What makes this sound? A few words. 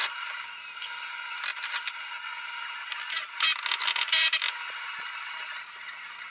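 angle grinder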